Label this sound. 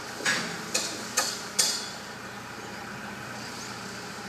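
horse patting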